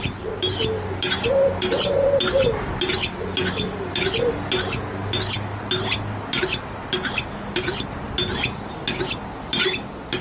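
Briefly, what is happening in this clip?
Steel kitchen knife blade stroked across the unglazed bottom rim of an upturned ceramic mug, sharpening the edge.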